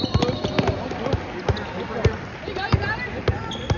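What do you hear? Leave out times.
A basketball being dribbled on an indoor court during a game, bouncing repeatedly, with voices of players and spectators calling out over it in a large echoing hall.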